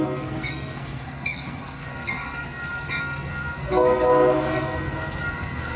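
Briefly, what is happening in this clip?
Commuter train horn sounding for a grade crossing: four loud blasts.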